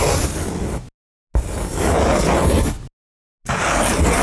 Sound effects > Objects / House appliances
Pencil circular motion
Pencil scribbles/draws/writes/strokes in a circular motion.
draw, pencil, write